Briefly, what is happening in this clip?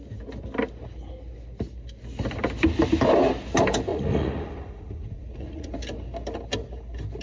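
Faucet supply hoses and fittings handled under a kitchen sink: bursts of clicking, rattling and rubbing, with scattered single clicks in between.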